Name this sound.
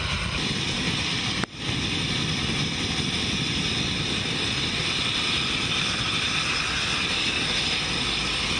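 drone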